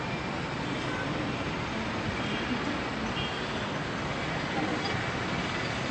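Steady outdoor background noise, an even hiss and rumble like distant traffic, with faint scattered voices.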